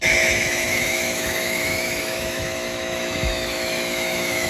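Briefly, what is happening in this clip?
Pressure washer running with a foam cannon hissing out spray: a steady motor whine under a spray hiss.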